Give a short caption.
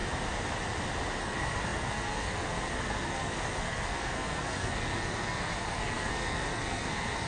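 Steady rushing of a large waterfall, the Genesee River pouring over Middle Falls.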